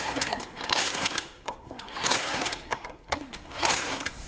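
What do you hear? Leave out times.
Leatherworking sounds in a saddler's workshop.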